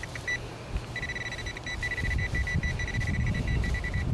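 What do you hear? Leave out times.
Handheld metal-detecting pinpointer beeping at a steady high pitch.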